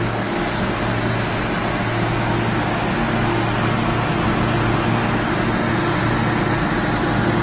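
Steady machinery hum with an even hiss over it, unchanging throughout.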